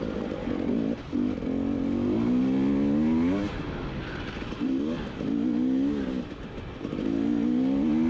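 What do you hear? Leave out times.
Off-road dirt bike engine on a hare scramble course, revving up and dropping back again and again as the rider works the throttle and gears over rough ground, with an occasional knock.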